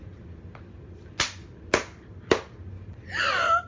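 Three sharp hand smacks, evenly spaced about half a second apart, followed near the end by a short breathy laugh.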